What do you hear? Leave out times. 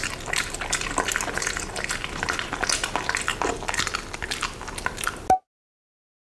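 Samoyed biting and chewing broccoli florets, close-miked: a steady run of wet crunching and crackling.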